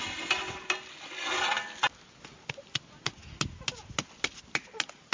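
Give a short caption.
Bread dough slapped back and forth between a woman's palms to flatten it into a round.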